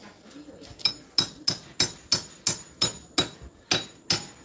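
Hammer blows, about three ringing strikes a second, starting about a second in and keeping an even pace.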